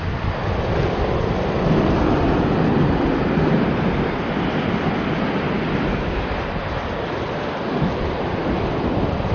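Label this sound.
ocean waves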